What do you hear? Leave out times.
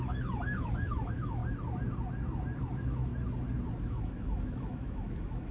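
Steady low rumble of a car driving on the road.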